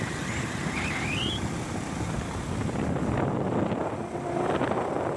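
Moving vehicle on a paved road: a steady, loud rush of wind buffeting the microphone over road and engine rumble. A thin, high whistle dips and then rises in the first second and a half.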